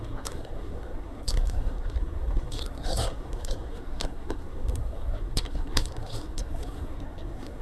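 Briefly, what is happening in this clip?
Close-miked chewing and biting of a person eating rice and vegetable curries with her hand, with many small wet clicks and crunches from the mouth and from fingers mixing food on a steel plate. A faint steady hum runs underneath.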